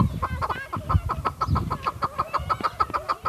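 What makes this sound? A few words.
chukar partridge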